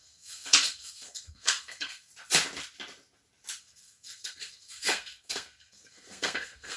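Hands tearing and crinkling open a small kraft-paper packet: a string of short, irregular rustles and rips.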